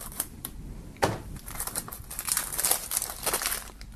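Plastic shrink-wrap being slit with a knife along the edge of a CD jewel case and peeled off, crinkling and crackling. Scattered sharp clicks, one stronger about a second in, give way to denser crinkling from about halfway.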